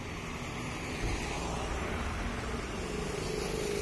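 Street traffic: a car driving up the road, its engine and tyres growing louder toward the end as it comes closer, with a brief low thump about a second in.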